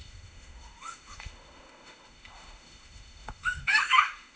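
Dog barking in short bursts: a faint bark about half a second in and a louder run of barks near the end.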